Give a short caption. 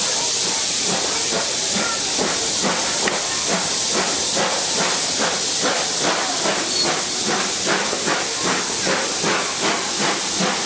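Steam locomotive hauling a train.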